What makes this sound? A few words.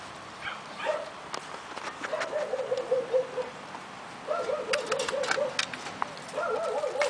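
dog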